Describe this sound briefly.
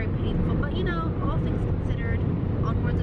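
Steady road and engine noise inside the cabin of a car driving on a highway, a constant low rumble under a woman's talking.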